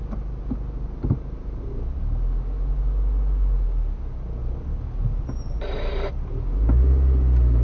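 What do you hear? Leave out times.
Car's engine and road noise heard from inside the cabin in stop-and-go traffic.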